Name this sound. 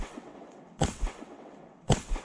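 pistol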